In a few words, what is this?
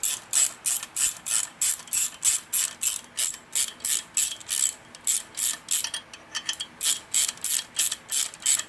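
ratchet tool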